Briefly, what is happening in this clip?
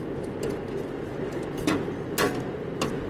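A few scattered sharp clicks and knocks as a screwdriver and hands work on a voltage stabilizer's sheet-metal case and parts during reassembly.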